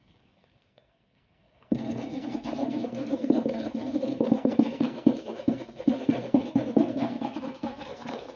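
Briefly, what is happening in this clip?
Fonix felt-tip markers scribbling fast back and forth on paper over a plastic board, a dense run of quick scratchy strokes.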